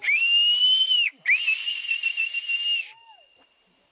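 A person whistling loudly through the fingers: two long, high, piercing whistles with a brief break between them, the first sliding up at its start and dropping at its end, the second held with a slight waver.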